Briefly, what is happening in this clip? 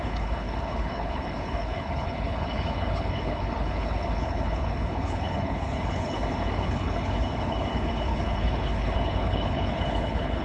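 GB Railfreight Class 66 diesel locomotive hauling a freight train as it approaches, its two-stroke V12 engine running with a steady rumble and several steady whining tones.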